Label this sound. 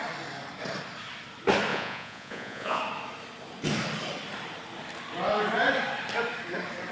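RC truck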